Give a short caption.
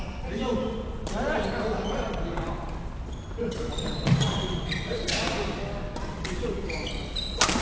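Badminton play in a large, echoing sports hall.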